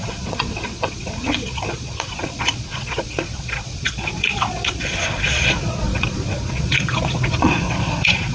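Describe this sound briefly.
Close-miked biting and chewing of a large momo: wet mouth smacks and clicks come irregularly throughout.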